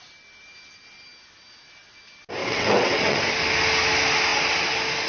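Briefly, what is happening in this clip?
Electric drill boring into the wall above a window to mount blind brackets.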